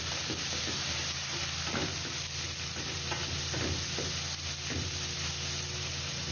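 Kangkong (water spinach) stems with tomatoes, onions and garlic sizzling in hot oil in a pan. A wooden spatula stirs them, scraping and knocking against the pan every second or so.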